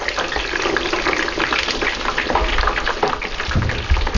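French fries just lowered in a wire basket into hot oil in an electric deep fryer, the oil bubbling and sizzling hard with a dense crackle.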